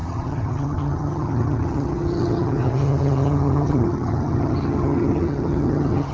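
A motor vehicle's engine running, its pitch rising slowly as it speeds up, over a steady low rumble. The sound cuts off suddenly near the end.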